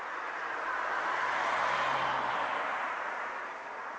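A vehicle driving past: its noise swells up, is loudest about two seconds in with a faint engine hum, then fades away.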